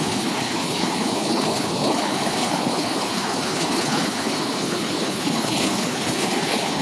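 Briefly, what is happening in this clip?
Large ocean swell breaking and washing up the beach: a steady rush of surf.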